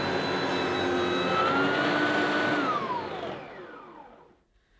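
Kärcher Ranger upright vacuum cleaner, built by Sebo, running steadily, then switched off about three seconds in, its motor whining down in falling pitch until it stops.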